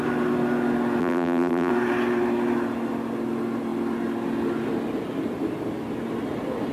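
Steam locomotive whistle held as a steady chord, cutting off about three seconds in and leaving the rumbling noise of the running train.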